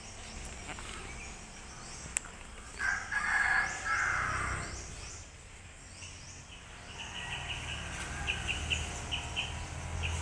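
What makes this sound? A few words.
rooster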